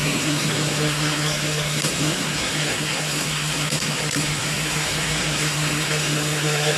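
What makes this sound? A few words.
screwdriver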